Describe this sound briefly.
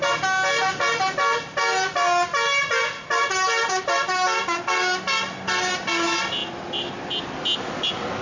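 A coach's telolet horn plays a quick multi-note tune.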